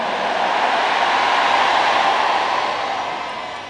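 Large congregation cheering and applauding together. The mass of voices and clapping swells for about two seconds, then fades away.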